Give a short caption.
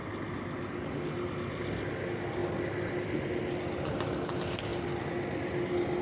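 Concrete mixer truck's diesel engine idling steadily, a constant drone with a steady hum.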